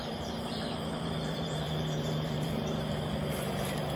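A steady low motor hum that grows louder from about a second in, over rough outdoor background noise with a few faint high chirps.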